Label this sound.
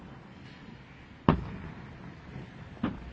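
fireworks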